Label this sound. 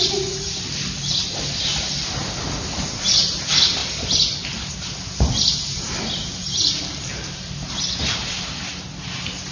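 birds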